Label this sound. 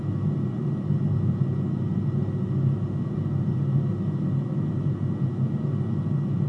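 rushing water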